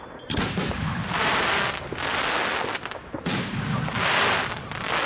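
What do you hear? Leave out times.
Firework batteries (cakes) firing in a rapid, irregular string of sharp bangs as shells burst overhead.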